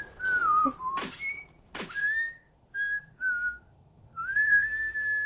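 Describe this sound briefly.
Someone whistling a short tune: one pure note that slides up and down in short phrases.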